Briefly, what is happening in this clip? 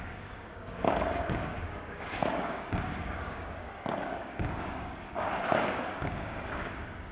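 Padel ball struck by solid padel rackets in a rally, with bounces off the court and glass walls.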